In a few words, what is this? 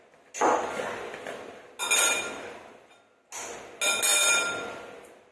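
bowl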